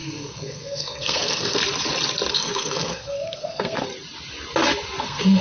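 Potash solution poured from a plastic bowl into a pot of hot meat stock, a splashing pour of about two seconds starting a little over half a second in. A single sharp knock comes near the end.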